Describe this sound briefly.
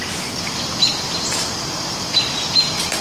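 Woodland birds chirping over a steady high hiss: short scattered chirps.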